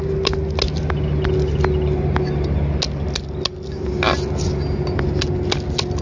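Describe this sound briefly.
Cleaver striking a wooden chopping board while garlic is chopped, about ten sharp knocks at irregular intervals.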